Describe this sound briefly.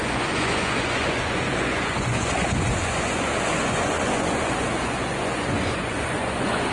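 Small waves breaking and washing up a sandy beach in a steady surf noise.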